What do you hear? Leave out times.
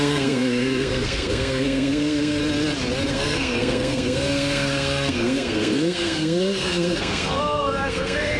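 Suzuki RM250 two-stroke dirt bike engine being ridden hard, its pitch climbing and dropping over and over as the throttle is worked and gears change.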